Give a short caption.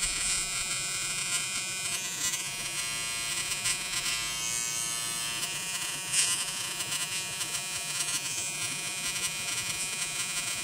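Electric hair clipper buzzing steadily while it cuts hair on top of the head, with a few faint clicks along the way.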